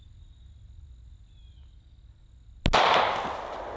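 A single 9mm pistol shot from a Sig P365 with a 3.1-inch barrel, about three seconds in, sharp and loud, followed by a long decaying echo.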